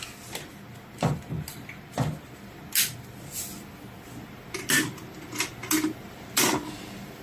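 Scattered light clicks and taps, about seven in all, the loudest two in the second half: a hand working the cook switch lever of an Ikon rice cooker.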